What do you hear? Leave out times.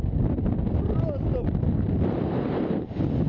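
Loud wind buffeting the microphone of a rope jumper's point-of-view camera as he swings through the air on the rope after the jump.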